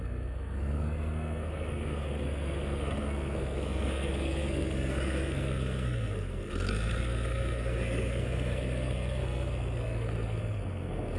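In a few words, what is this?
diesel engine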